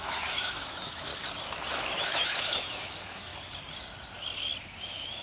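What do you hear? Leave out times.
Electric radio-controlled buggy running on a dirt track, its motor and drivetrain whirring.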